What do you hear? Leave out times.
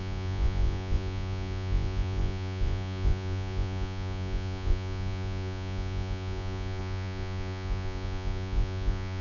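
Steady flight-deck noise of an Airbus A320 in flight: an unbroken deep rumble with a hiss over it.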